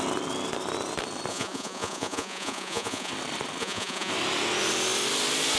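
Drag race launch between a Mustang and a Corvette: engines revving at the line with sharp exhaust pops and crackles, then accelerating hard off the line with the engine pitch climbing. A thin high whine rises alongside and holds.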